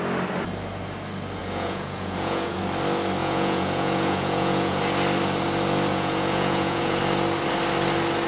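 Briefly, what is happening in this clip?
Electric motors of an automatic hydraulic concrete block-making line running with a steady hum.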